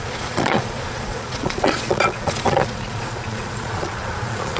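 A few sharp knocks and clicks, four in the first three seconds and a faint one near the end, as the wooden top bar hive is handled. A steady low hum runs underneath.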